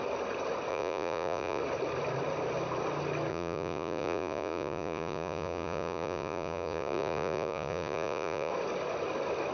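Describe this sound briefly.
Steady muffled rush of pond water heard through a phone recording underwater.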